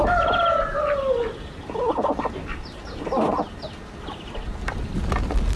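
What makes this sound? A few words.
chicken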